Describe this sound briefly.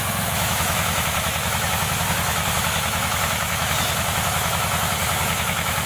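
Tractor engine running steadily with a fast, even beat as it drags a bundle of birch poles.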